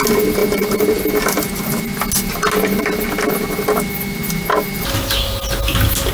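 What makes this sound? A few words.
keyboard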